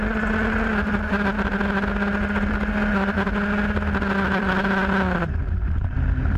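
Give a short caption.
IAME Parilla 125cc KZ shifter kart's two-stroke engine running hard, its pitch rising and falling with throttle and gear changes, under a low rumble of wind on the microphone.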